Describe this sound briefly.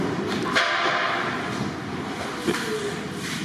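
Steady rumbling background din of a working kitchen.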